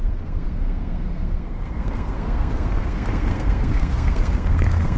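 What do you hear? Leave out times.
Wind noise on the microphone of a moving DDR folding bike, together with the tyres and frame rattling over the paving.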